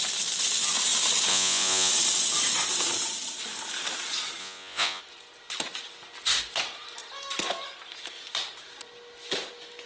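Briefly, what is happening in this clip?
Bricklaying: bricks scraped and knocked into place against concrete blocks.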